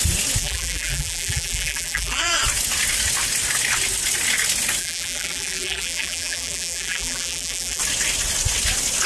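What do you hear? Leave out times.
Derbyan parakeets calling.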